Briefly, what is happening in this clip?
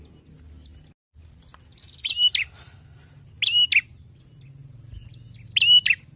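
Caged male tailorbird (prenjak) singing loud, ringing calls.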